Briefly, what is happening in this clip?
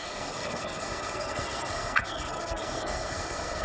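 Turkey calling: short, sharp notes in the manner of yelps and clucks.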